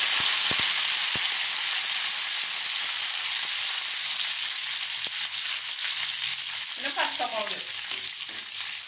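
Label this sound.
frying oil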